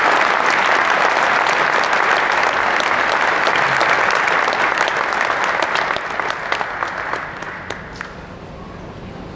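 Theatre audience applauding, a dense wash of many hands clapping with single claps standing out; it tapers off from about six and a half seconds in and dies away about a second later.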